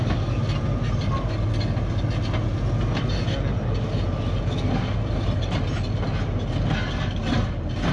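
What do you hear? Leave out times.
Caterpillar D9H bulldozer's diesel engine running hard, with its steel tracks clanking and knocking over broken rock.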